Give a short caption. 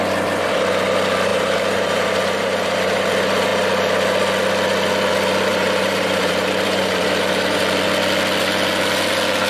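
Minneapolis-Moline tractor engine running steadily, with an even, unchanging pitch.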